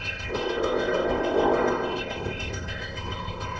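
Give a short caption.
Amtrak train's locomotive horn sounding as the train approaches.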